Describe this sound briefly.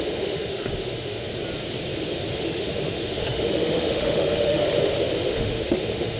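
Airflow rushing over the canopied cockpit of a Swift rigid-wing glider in flight, swelling and easing as it goes through wingovers.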